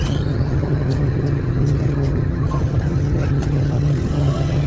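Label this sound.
boat engine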